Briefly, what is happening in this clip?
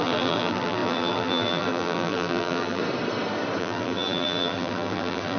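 Battered fuluri fritters deep-frying in a large iron kadai of hot oil: a steady sizzling hiss.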